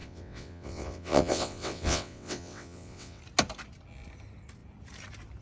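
A 1988 Porsche 911's driver door being unlatched and swung open: a short cluster of clicks and knocks about a second in, then a single sharp click a little later.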